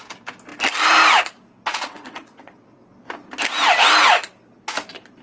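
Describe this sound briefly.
Milwaukee M18 cordless impact driver running in about a dozen short bursts, its pitch gliding in each, as it backs out the bolts of a quick-change differential's rear gear cover one after another.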